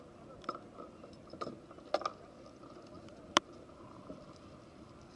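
Camera handling noise: scattered clicks and rustles close to the microphone over a low hiss, with the sharpest click about three and a half seconds in.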